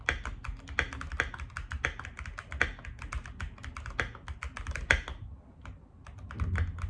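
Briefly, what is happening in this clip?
Steady fast typing on a Keychron Q1 custom mechanical keyboard with a brass plate, lubed Tealio V2 linear switches and MT3 keycaps: a dense stream of key clacks broken by a few brief pauses.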